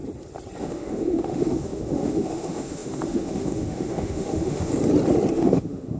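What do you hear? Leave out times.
Wind rushing over the microphone together with a snowboard's base hissing and scraping as it slides and carves through soft snow.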